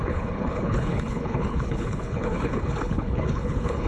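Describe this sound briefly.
Steady rumbling rush of a bobsled coaster car running down its rail track, with a few sharp clacks along the way.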